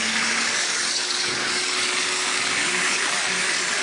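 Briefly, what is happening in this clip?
Nissan Skyline drift car doing a stationary burnout: rear tyres spinning and screeching in a loud, steady hiss over the engine held at high revs.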